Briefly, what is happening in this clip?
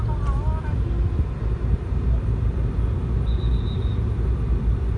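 Outdoor street traffic: a steady low rumble of cars passing, with faint voices and two short high beeps.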